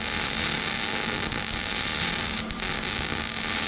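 MIG welding arc crackling steadily as a bead is run joining a mild-steel axle tube to a preheated cast-steel axle housing.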